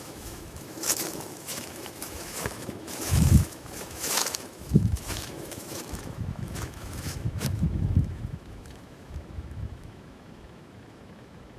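Footsteps and brush rustling and crackling against clothing as someone walks through young spruce and dry weeds, with a few dull thuds; it stops about eight and a half seconds in, leaving faint outdoor background.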